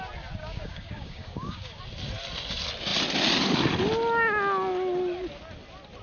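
A low rumble on the microphone with faint children's voices on a sledding hill. About three seconds in comes a loud rush of noise, followed by a long drawn-out shout, over a second long, slowly falling in pitch and cut off sharply.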